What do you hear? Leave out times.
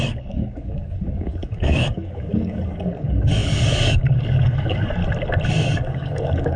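Scuba diver breathing through a regulator, heard underwater through the camera housing.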